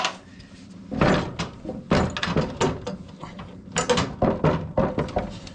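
Metal clinks and knocks from hands working the R-pin and washer off the Toro TimeCutter's steel deck-lift linkage, with several sharp clanks, the loudest a little over half a second in and about one and a half seconds in.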